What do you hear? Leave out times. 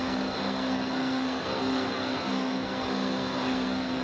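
Quadcopter's electric motors and propellers in flight, picked up by its own onboard camera: a steady buzzing hum with two low tones that briefly drop out and return as the motors adjust, a thin high whine, and a constant hiss.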